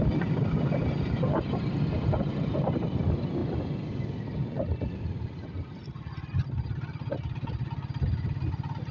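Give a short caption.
Honda motorcycle's small single-cylinder engine running while riding over a rough dirt road, with scattered knocks and rattles.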